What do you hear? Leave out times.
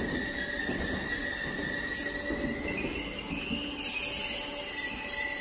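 Merseyrail electric train running along the line with its wheels squealing.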